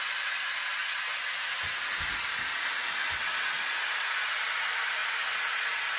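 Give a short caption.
Instant Pot Pro Plus pressure cooker venting steam through its release valve on quick release: a loud, steady hiss that holds almost unchanged throughout.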